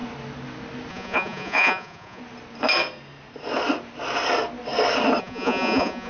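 Steel plate being handled on a lathe's steel bed: three sharp metallic clinks as it is set down, then short scraping strokes of metal sliding on metal, about twice a second.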